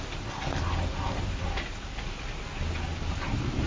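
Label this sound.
dog chewing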